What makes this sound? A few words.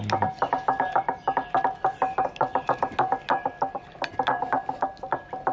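spoon stirring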